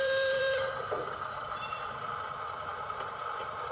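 A train horn holds one steady note and cuts off about a second in. A steady, fainter running hum with a light hiss carries on after it.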